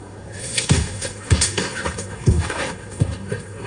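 A football thrown in, then bouncing and kicked on a garden lawn: four or five separate sharp thuds spread over the seconds, the loudest as it is kicked near the end.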